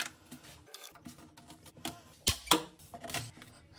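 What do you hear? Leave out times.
White plastic sink-drain siphon parts clicking, knocking and rubbing as the tailpiece and trap are pushed together and their slip nuts hand-tightened.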